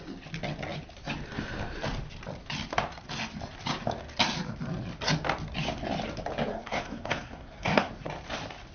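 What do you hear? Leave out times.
Yorkshire Terrier growling as it bites and tugs at a broom, with a steady run of quick clicks and scrapes from its claws and the broom bristles on a hardwood floor.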